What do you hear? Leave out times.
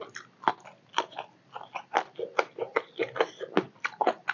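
Close-miked mouth sounds of a person eating fish curry and rice by hand.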